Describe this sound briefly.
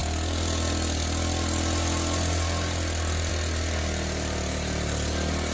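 Small motorcycle engine running steadily with a low drone as it carries a passenger up a steep lane.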